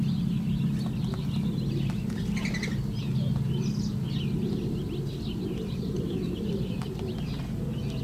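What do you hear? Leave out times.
Gambel's quail chicks peeping.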